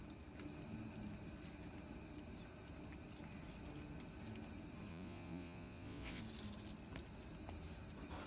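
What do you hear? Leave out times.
Kittens eating flaked mackerel, with faint chewing over a low steady background and intermittent high insect chirping in short trills.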